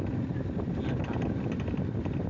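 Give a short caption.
Hitachi top-load washing machine spinning, heard from right under its drive motor and belt pulley.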